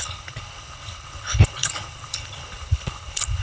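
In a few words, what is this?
scissors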